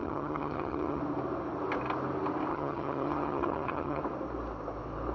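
Jeep Wrangler engine running steadily at crawling speed over a rocky trail, heard from inside the cabin, with scattered short knocks and rattles.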